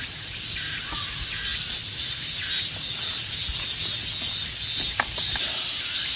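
Insects chirring steadily, with a few faint clicks and mouth sounds from eating soup with chopsticks.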